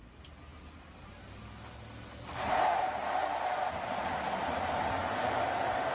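Chevy pickup truck accelerating hard while pulling against a braked pickup. The engine builds up, then about two and a half seconds in a sudden loud, steady screech sets in as the tyres spin and the truck strains at full power.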